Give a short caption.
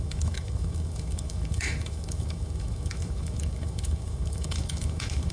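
Wood fire burning in a fireplace grate, crackling with frequent irregular sharp pops over a steady low rumble of the flames.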